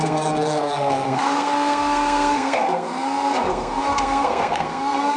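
Electric blender motor running at speed while it blends tuna, olives and cream cheese. Its pitch sags and recovers several times as the blades bog down in the thick mixture, then it stops near the end.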